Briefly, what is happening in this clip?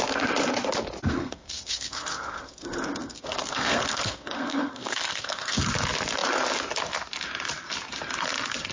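Irregular rustling and scuffing from a climber's feet on stone steps and clothing or gear rubbing as he climbs.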